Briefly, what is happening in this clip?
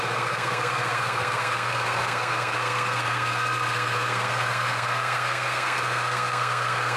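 Kawasaki Vulcan S 650's parallel-twin engine is started from cold silence.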